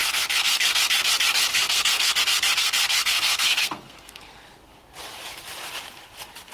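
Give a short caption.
Edge of an acrylic sheet rubbed fast back and forth on wet P400 abrasive paper laid flat, a rapid rhythmic scraping hiss, to true up a low spot on the edge before gluing.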